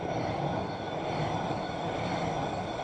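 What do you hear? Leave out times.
Hand-turned stone quern (chakki), an upper stone turning on a lower stone, steadily grinding pearl millet into flour.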